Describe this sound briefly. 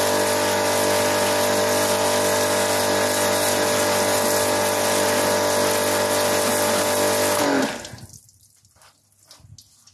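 Pressure washer running and spraying water into a car's wheel arch, a steady motor-pump hum under the hiss of the spray.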